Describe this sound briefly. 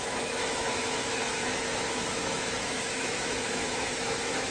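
Large vertical band sawmill ripping through a huge mahogany log: a steady, loud hiss of the blade in the wood over a constant whine from the saw.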